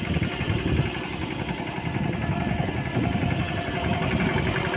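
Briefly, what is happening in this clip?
Mahindra Yuvraj 215 NXT mini tractor's single-cylinder diesel engine running steadily under way.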